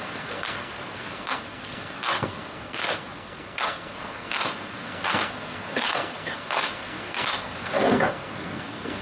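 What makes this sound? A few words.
percussion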